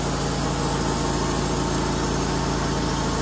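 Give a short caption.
Wood-Mizer LT15 portable band sawmill running steadily, its air-cooled gas engine driving the band blade as the saw head is cranked through a pine log.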